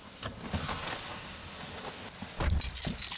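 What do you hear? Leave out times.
Car sounds: rattling clicks like jangling keys.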